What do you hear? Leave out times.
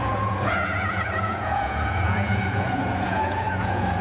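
Racing trucks' diesel engines running at speed.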